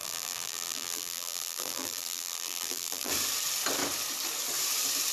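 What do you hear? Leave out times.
Onion-and-spice masala with freshly added chopped tomatoes sizzling in hot oil in a nonstick pot, stirred with a wooden spatula. The frying hiss is steady.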